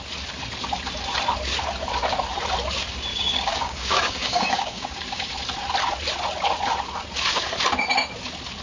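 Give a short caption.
Stainless steel tumblers being washed by hand in a sink: tap water running and splashing over them, with frequent sharp metallic clinks as the tumblers knock against each other and other steel dishes.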